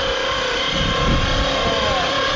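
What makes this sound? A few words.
power tool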